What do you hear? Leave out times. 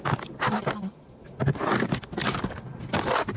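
Hollow black plastic panels of a garden storage box being handled and laid down on paving stones: irregular clacks, knocks and scrapes.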